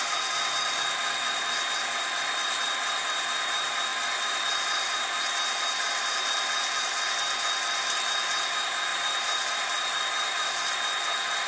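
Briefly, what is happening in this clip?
HO scale model freight train running along the track: a steady rattling rush of the wheels rolling.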